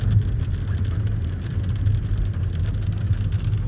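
Steady low rumble of a car driving on a wet road, heard from inside the cabin: engine and tyre noise.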